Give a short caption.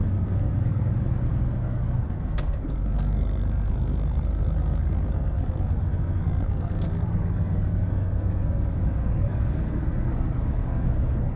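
Volvo FH truck cruising on a highway, heard inside the cab: a steady low rumble of engine and road noise, with a higher hiss that comes and goes.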